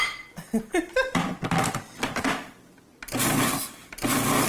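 A few short knocks and clicks, then two short pulses of a Breville Sous Chef food processor's motor and blade, about three and four seconds in, each under a second. The pulses mix melted butter into graham cracker crumbs.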